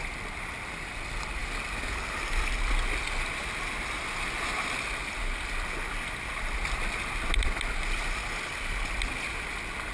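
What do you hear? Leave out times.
Kayaks paddling on a river: steady water noise around the boats.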